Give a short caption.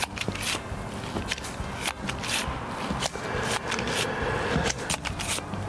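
A Jaccard blade meat tenderiser pressed again and again into a raw ribeye steak.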